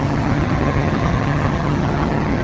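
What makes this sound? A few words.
traffic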